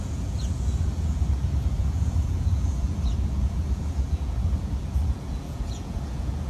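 Outdoor ambience: a steady low rumble, with three short, high, falling bird chirps a few seconds apart.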